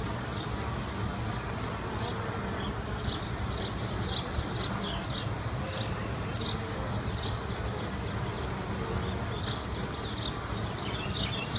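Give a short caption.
Honey bees buzzing faintly around an open hive, under a steady, thin, high insect trill.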